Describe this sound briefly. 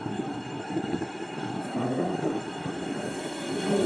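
Freight train passing behind two CN SD40-2W diesel locomotives.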